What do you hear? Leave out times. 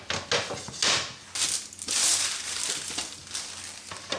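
Knocks, taps and scraping as a light wooden table frame and a flat panel are handled and set together.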